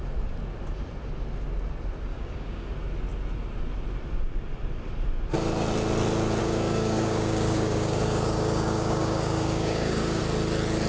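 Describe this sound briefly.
A low, noisy rumble from a Mercedes car's engine running.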